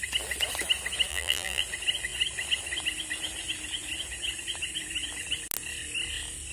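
A rapid, very regular chirping call, short paired high notes repeated about five times a second, from an animal calling by the water. It fades out about five and a half seconds in, and a single sharp click comes just before that.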